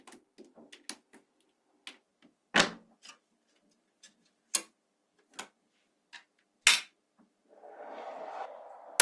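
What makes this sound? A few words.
magnetic balls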